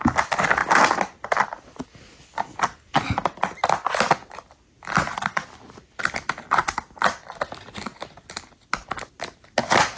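Plastic tiles of a sliding treat-puzzle toy clicking and clattering as a white-faced capuchin paws and pushes at them, in irregular clusters of taps with short pauses between.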